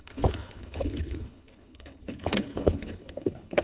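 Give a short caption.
A hooked fish splashing at the surface beside a kayak as it is reeled in and lifted aboard.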